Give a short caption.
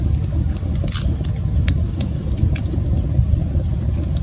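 Small wood fire of twigs crackling and popping.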